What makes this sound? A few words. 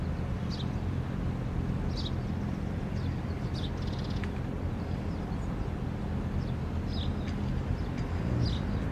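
chickadee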